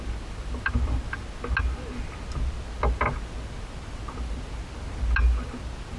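Irregular sharp clicks and ticks, about seven over several seconds, the loudest about two thirds of the way in with a low bump under it, over a faint low rumble.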